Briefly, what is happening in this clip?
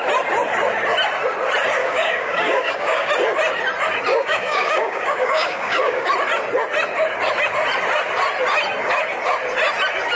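Many dogs barking at once, a dense, unbroken chorus of overlapping barks.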